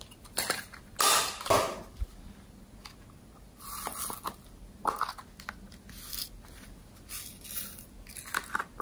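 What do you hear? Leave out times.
Hands handling and opening small plastic toy cases over a glass dish of slime.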